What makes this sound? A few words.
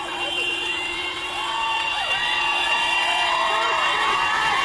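car horn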